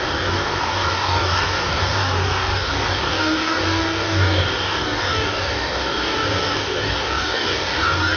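Corded rotary polisher with a foam pad buffing a car's painted body panel with cutting compound: a steady motor whine that wavers slightly in pitch as the pad is worked over the panel.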